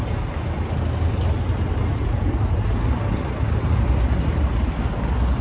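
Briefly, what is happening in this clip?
Street traffic: the steady engine noise of passing vehicles, including a garbage truck driving by, with no single event standing out.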